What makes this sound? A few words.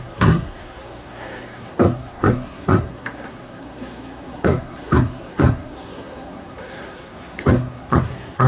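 door knock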